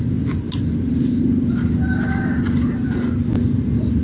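A sharp click from the pliers on the engine's oil filler cap as it is twisted loose, then a few faint ticks, over a steady low hum. Birds chirp in the background.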